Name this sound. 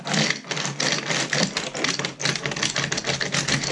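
clattering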